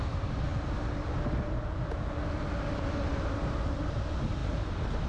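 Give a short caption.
Wind rushing over the microphone of a moving bicycle, with a steady hiss of tyres on a wet road. Under it runs a low droning hum that wavers slightly in pitch.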